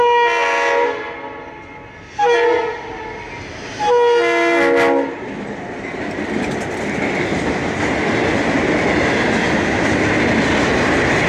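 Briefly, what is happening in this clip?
Diesel freight locomotive horn sounding three blasts, long, short and long.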